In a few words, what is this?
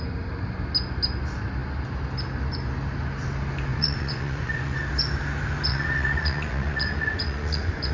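animal call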